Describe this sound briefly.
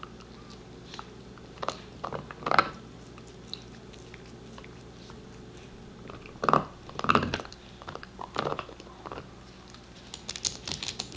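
Pembroke Welsh Corgi gnawing a deer antler base: irregular clicks and scrapes of teeth on the hard antler.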